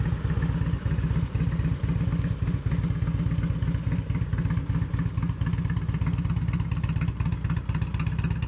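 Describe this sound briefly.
2005 Harley-Davidson Road King's Twin Cam 88 V-twin idling steadily through Vance & Hines exhaust, a low, even train of firing pulses with no revving.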